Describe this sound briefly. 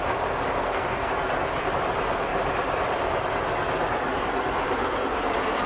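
Fortschritt E 303 self-propelled windrower running while it mows, heard from inside its cab.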